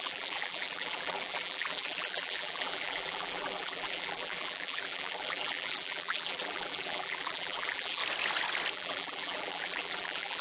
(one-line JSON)
{"title": "sent at 13.07.2010 08:27", "date": "2006-04-16 13:15:00", "description": "Gurgle of Water at Seven Sisters Falls", "latitude": "50.11", "longitude": "-96.02", "altitude": "269", "timezone": "America/Winnipeg"}